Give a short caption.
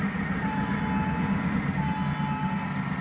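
HO-scale GP9 model diesel locomotives running with their LokSound DCC sound decoders playing a steady diesel engine hum, along with the rumble of the train's wheels on the track.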